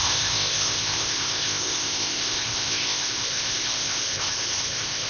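Tesla coil lightning arcing between two performers' metal swords: a loud, steady electric buzz over a low hum.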